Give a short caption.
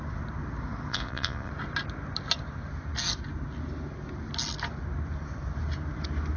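Galvanized steel pipe and its flanged metal base fitting knocking together as they are handled and fitted.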